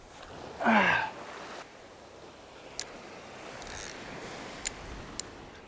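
Surf washing onto the beach under wind on the rod-mounted camera's microphone. About a second in comes a man's short grunt, falling in pitch, the loudest sound here; later come three sharp clicks from the rod and spinning reel being handled.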